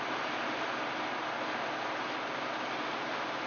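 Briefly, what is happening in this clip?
New Holland TX65 combine harvester running steadily while unloading barley through its auger spout into a trailer: a dense, even machine noise with no changes.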